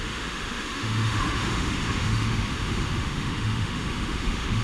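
Surf breaking and washing up a sandy beach: a steady hiss of foaming water that grows louder about a second in, over a low rumble that swells and fades about once a second.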